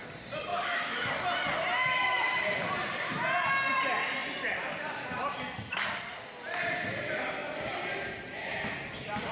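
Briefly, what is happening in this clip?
Echoing gym sounds of a basketball game: a basketball bouncing on the hardwood court amid indistinct shouting and chatter from players, coaches and spectators.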